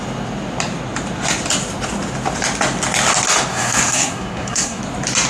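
A small cardboard product box being opened by hand and its contents handled: irregular crisp clicks, taps and rustles of card and packaging, starting about half a second in.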